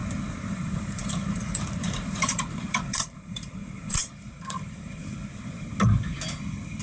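Light metallic clicks and taps of a transfer tool against the needles of a single-bed knitting machine as stitches are hung onto the needle bed. A scatter of sharp clicks, the loudest about three and a half seconds in, with a duller knock a couple of seconds later.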